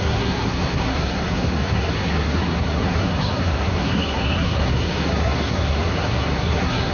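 Steady outdoor rumble and hiss, heaviest in the low end, with a few faint short high-pitched bird calls: one a little under three and a half seconds in and one near the end.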